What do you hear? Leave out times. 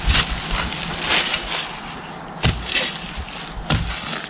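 A long-handled steel shovel chopping and scraping into soil on a forest floor covered in dry leaves: a few sharp strikes of the blade, with crunching scrapes of dirt and leaves between them.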